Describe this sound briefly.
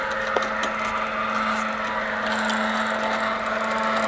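Electric winch motor running steadily with a hum, winding in the cable as it drags a plough through the soil, with many sharp clicks over it. The hum grows slowly louder.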